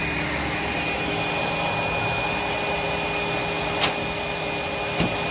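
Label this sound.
motor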